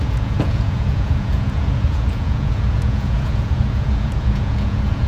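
Pot of saluyot (jute mallow) soup at a rolling boil, a steady low bubbling rumble, as a wooden spoon stirs it with a couple of faint knocks against the pot.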